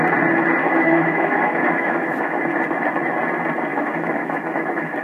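Studio audience applauding, heard through an old band-limited radio broadcast recording, slowly dying away.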